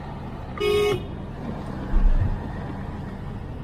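Steady road and engine noise heard from inside a moving car's cabin, with one short car horn toot about a second in and a low thump a little after two seconds.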